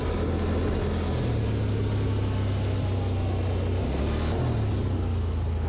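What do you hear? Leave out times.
ATV engine pulling away and running under way, its note stepping up and down again and again as the throttle opens and closes.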